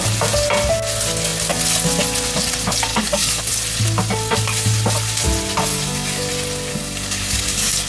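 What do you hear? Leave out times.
Sliced onions and ground ginger sizzling in hot oil in a stainless-steel pan while being sautéed until soft. A wooden spatula stirs them, scraping and knocking against the pan at irregular moments.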